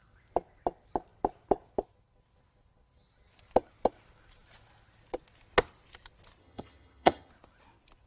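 A large knife tapping the trunk of an agarwood (Aquilaria) tree: a quick run of about six knocks, some four a second, then scattered single knocks. The tapping tests the trunk for a hollow sound, the sign that the agarwood is ready to harvest, and this tree is judged ready.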